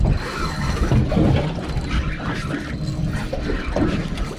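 Spinning fishing reel being cranked against a hooked fish, a rough mechanical whirring and clicking over a low steady rumble.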